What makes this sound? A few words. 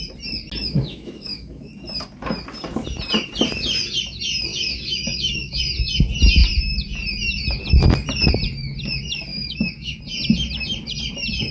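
chick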